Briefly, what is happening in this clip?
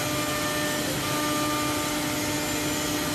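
Ten-spindle CNC mortising machine's router spindles running and cutting into wooden chair-leg blanks: a steady whine over the noise of wood being machined.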